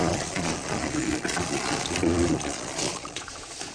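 Pots cooking on a stove: a bubbling, watery sound of food and water on the boil, uneven and fading somewhat toward the end.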